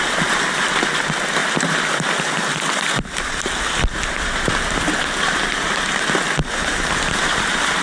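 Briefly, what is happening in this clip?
Heavy rain pattering steadily, with many sharp, close raindrop hits.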